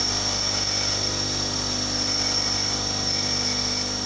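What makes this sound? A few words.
bench grinder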